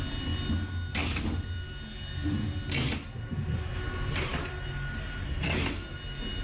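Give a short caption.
Drywall sheet being fastened to the stud framing.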